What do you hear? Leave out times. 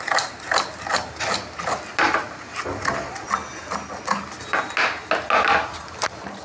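Hand-operated coconut grater working in quick repeated strokes.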